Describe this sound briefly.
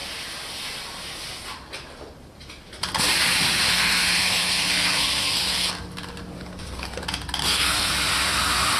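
Garden hose spray nozzle spraying water onto the soil of terracotta plant pots, a steady hiss that comes in three bursts, the last two louder.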